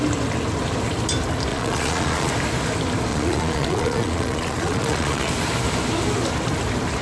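Mango talkari bubbling and sizzling in an aluminum pot on high heat as the last of its water boils off, stirred with a metal spoon. There is a sharp clink of the spoon on the pot just under one and a half seconds in.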